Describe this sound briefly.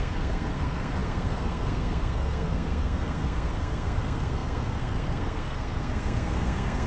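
Steady outdoor background noise.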